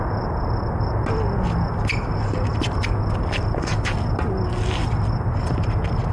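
Tennis balls struck by rackets and bouncing on a hard court during a rally: a series of sharp pops, several in quick succession, the loudest about two seconds in.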